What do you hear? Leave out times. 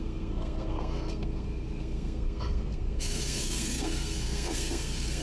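Compressed-air paint spray gun spraying clear coat onto a truck's door panel.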